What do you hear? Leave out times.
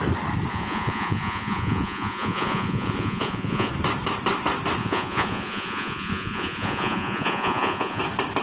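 Heavy diesel engines and machinery running loudly and steadily, with a dense rattling texture.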